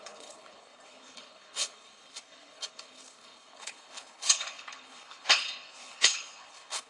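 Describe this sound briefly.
Metal hand tools clicking and clinking as work goes on under the car.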